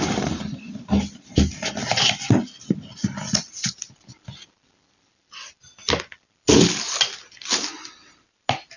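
White paperboard box being opened by hand: the lid slides off with a papery rustle, followed by scattered rustles and a few sharp knocks as the packaging is handled, with short silent gaps.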